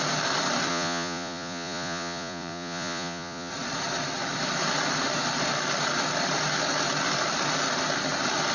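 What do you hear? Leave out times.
Static hiss from an analog TV's speaker tuned to a UHF channel with too weak a signal, swelling and dipping a few times as the signal fades in and out.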